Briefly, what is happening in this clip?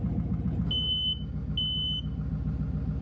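2019 Ford Mustang GT's 5.0-litre V8, fitted with a new twin-turbo kit, idling steadily at its first startup, purring, with the charge piping not yet connected.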